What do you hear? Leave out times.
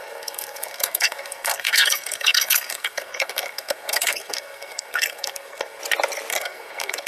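Steel blade being fitted around the wheels of a Vevor portable metal-cutting bandsaw, making irregular light clicks, ticks and small scrapes as the flexing band is handled against the wheels and housing.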